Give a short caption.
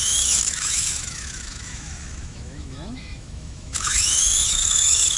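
A toy RC helicopter's small electric rotor motors whine up in two short bursts, each rising in pitch and falling away.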